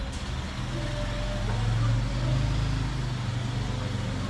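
A motor vehicle engine running steadily at low revs, a low droning hum.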